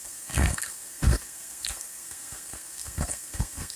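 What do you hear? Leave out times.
Close-miked crunching and chewing of Oreo cookies: crisp bites and crunches following one another irregularly, with no pause.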